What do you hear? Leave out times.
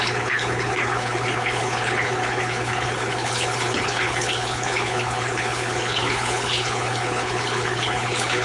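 Butter and melting marshmallows sizzling softly in a non-stick pan on a NuWave induction cooktop, over the cooktop's steady low hum, with light scattered scrapes and ticks of a plastic spatula stirring.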